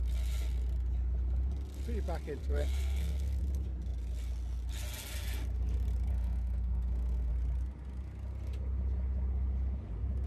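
Steady low rumble of the boat's engine running, with short hissing bursts and a brief rising call about two seconds in.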